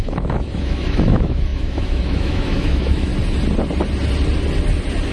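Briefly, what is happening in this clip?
Truck cab interior at highway speed: the engine's steady low rumble mixed with road and wind noise.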